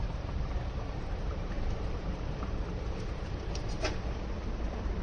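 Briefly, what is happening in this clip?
Pans sizzling on the stove, a steady frying hiss.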